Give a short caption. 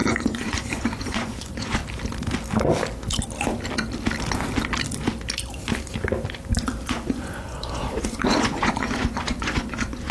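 Close-miked chewing and biting of fresh strawberries with whipped cream and Nutella, with wet, juicy mouth sounds. There are frequent short clicks, including a wooden fork tapping the wooden board as he picks up the next piece.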